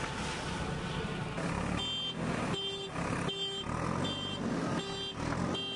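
Heavy diesel engine of a backhoe loader or tipper truck running steadily, joined about two seconds in by a reversing alarm beeping about once every two-thirds of a second.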